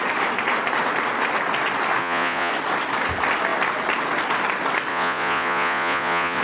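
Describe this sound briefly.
Audience applauding.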